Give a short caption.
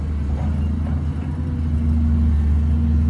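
Caterpillar 320C hydraulic excavator's diesel engine running under load, a steady low drone that swells and eases as the boom and bucket work.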